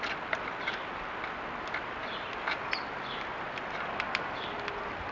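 House sparrows feeding at a seed tray feeder: scattered small clicks of beaks pecking seed on the tray, with brief high chirps that fall in pitch every second or so, all faint over a steady hiss.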